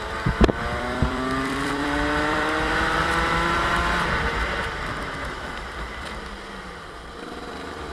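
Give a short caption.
Rotax two-stroke kart engine racing.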